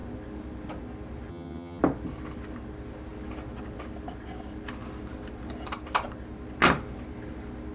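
Small knocks and clicks of hands, a tool and plastic model parts being handled while masking tape is laid along a plastic model ship's deck edge: one knock about one and a half seconds in, a few light ticks later, and the loudest knock near the end, over a steady low hum.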